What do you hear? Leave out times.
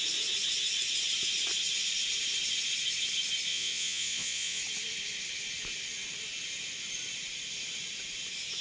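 A dense, steady chorus of night insects, shrill and high-pitched, with a few faint clicks of handling.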